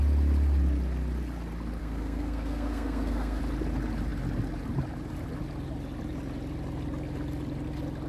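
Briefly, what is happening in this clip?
Small motorboat's engine running steadily under way, a loud low drone.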